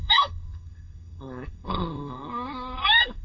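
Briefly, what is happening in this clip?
Young animals crying out in a puppy–kitten squabble: two sharp, high yelps that fall in pitch.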